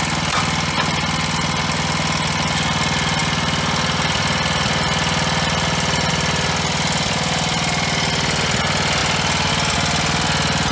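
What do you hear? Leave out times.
Robin 6 hp single-cylinder engine on an ST41 walk-behind tiller running steadily while the machine is driven along.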